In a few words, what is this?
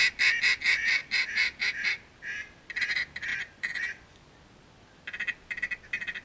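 duck call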